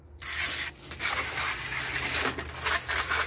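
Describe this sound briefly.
Garden hose spray nozzle jetting water onto the plastic front grille of a window air conditioner and the concrete around it, rinsing off cleaner. The rush of spray is squeezed on and off in long spells with short pauses between.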